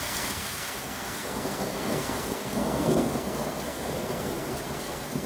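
Steady heavy rain with thunder rumbling through it, the rumble swelling about two and a half seconds in.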